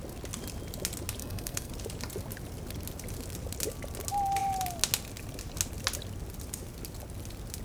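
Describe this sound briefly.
Layered ambience of a bubbling cauldron and a crackling fire.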